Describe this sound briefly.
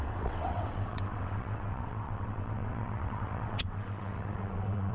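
Steady low hum of a vehicle engine running.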